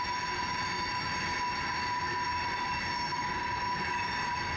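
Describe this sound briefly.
Freight train's tank cars and covered hoppers rolling past on a sharp curve. The wheels rumble under a steady, high-pitched squeal of wheel flanges grinding against the curved rail.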